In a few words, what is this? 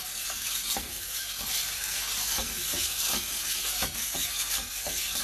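coffee roaster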